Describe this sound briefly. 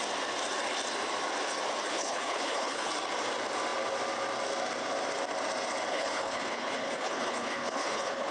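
V/Line N-class diesel-electric locomotive and passenger carriages moving slowly through the station yard: steady train running noise of engine and wheels on rail.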